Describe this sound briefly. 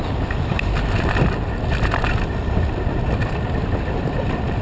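Wind rumbling on a bike-mounted camera's microphone, mixed with tyre and road noise from a moving bicycle, growing louder as the bike picks up speed. A few short clicks and rattles come through along the way.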